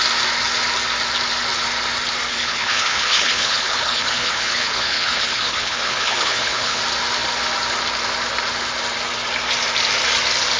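Seasoned oxtail pieces sizzling in hot oil in a cast-iron skillet as more pieces are laid in, a steady hiss with a low hum underneath.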